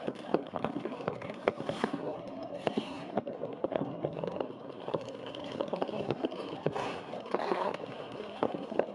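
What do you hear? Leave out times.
Many consumer fireworks and firecrackers going off at once: a continuous rattle of bangs and crackling, with a few short descending whistles.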